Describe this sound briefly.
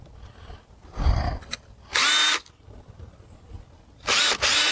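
Cordless drill with an eighth-inch bit boring rivet holes through an aluminum brace strip. It gives a few short blips.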